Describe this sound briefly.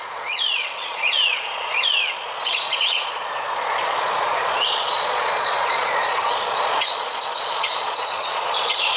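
Recorded birdsong.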